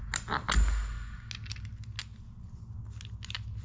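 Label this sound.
hammer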